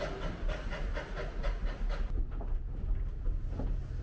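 The exhaust of a 1943 Baldwin narrow-gauge coal-fired steam locomotive, chuffing rhythmically at about three beats a second as it pulls the train. The chuffs fade about two seconds in, leaving a steady low hum.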